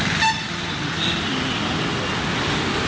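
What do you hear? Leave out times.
Steady road traffic noise with vehicle horns honking in short toots.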